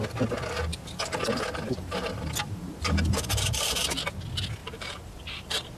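Hand tools working metal on a bare Ford Barra engine: irregular metal clicks and scraping, with a louder rasping stretch a little past halfway.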